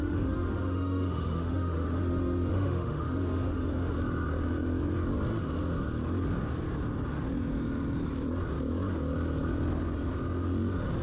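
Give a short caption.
KTM 500 EXC's single-cylinder four-stroke engine running while riding.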